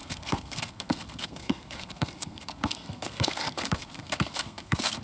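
Basketball dribbled on an outdoor asphalt court: steady, sharp bounces about twice a second, with a few fainter taps between.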